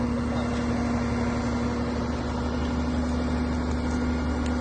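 Fire truck's aerial ladder unit running: engine and hydraulics giving a steady, unchanging hum.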